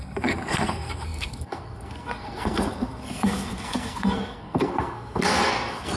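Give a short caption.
Clicks and knocks of plastic parts being handled and fitted.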